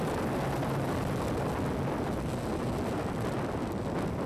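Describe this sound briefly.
Vehicle driving over a gravel road.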